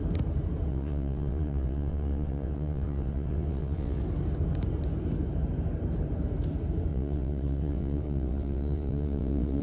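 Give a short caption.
Steady low rumble inside a Great Western Railway diesel multiple unit carriage.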